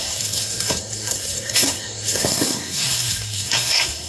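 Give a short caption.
Scattered metal clicks, scrapes and taps from a screwdriver and hand tools working the clutch pulley and shaft of a Toyota Premio's AC compressor during teardown.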